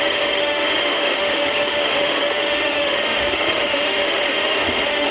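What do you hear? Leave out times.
Motorcycle running steadily at cruising speed, its engine and drivetrain giving a constant mechanical whine.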